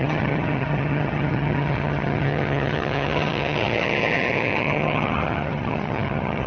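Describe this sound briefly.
Road traffic going by.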